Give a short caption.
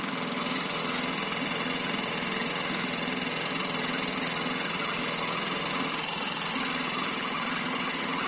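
Small outboard motor running steadily as the boat moves along trolling.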